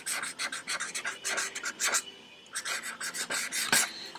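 Pen scratching across paper in a run of short strokes, writing a name in cursive, with a brief pause about two seconds in.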